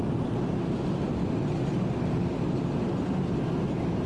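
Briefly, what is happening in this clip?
Airbus A330-223's Pratt & Whitney PW4168 engines in reverse thrust, with the rumble of the airliner rolling out on the runway, heard inside the cabin. The sound is a loud, steady, deep rumble.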